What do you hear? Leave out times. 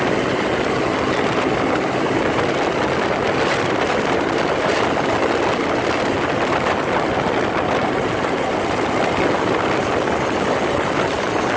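Motorcycle engines running steadily at highway speed, mixed with a constant rush of wind over the microphone.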